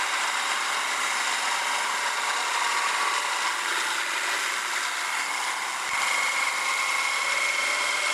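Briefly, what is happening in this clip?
CNC-converted Sieg X1 mini mill with a brushed spindle motor running at about 750 RPM, its small end mill cutting aluminium plate: a steady machining noise with a faint whine.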